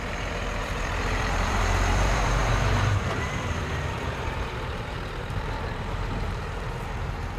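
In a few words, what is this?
truck engine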